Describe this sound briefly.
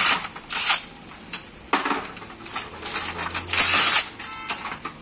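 Workshop handling noise: short clanks and rattles of metal tools and motorcycle fork tubes knocked about on a metal workbench, about a dozen separate bursts with gaps between them.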